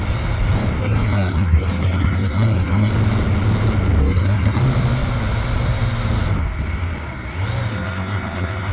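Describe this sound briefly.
A small drone's motors and propellers heard from its own on-board camera: a loud, steady buzzing hum with several held pitches.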